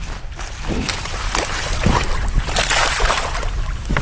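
Water splashing as a hooked bass thrashes and leaps at the surface beside a boat, with a few sharp knocks along the way and a denser splashing stretch past the middle.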